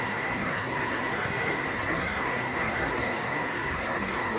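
Steady machinery running: an even drone with a faint, steady high whine.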